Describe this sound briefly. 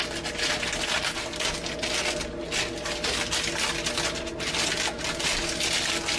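Plastic wrapper of a rolled Pillsbury refrigerated pie crust crinkling as it is handled and pulled off the dough, an irregular run of crackles and rustles.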